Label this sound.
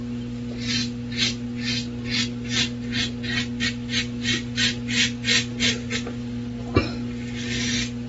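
safety razor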